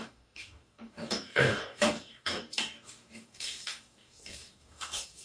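Metal spoons and chopsticks clinking and scraping against ceramic bowls while eating, in irregular short clicks.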